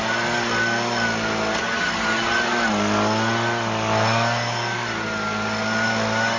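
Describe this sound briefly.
Small engine of a handheld leaf blower running.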